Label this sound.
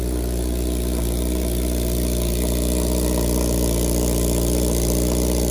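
motorcycle engine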